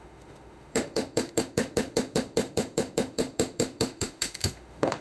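Small hammer tapping a 3/32-inch steel pin punch to drive the locking bolt pin out of a Thompson/Center Encore barrel. The taps are light, metallic and quick, about six a second in an even run of some twenty, starting about a second in, with two more near the end.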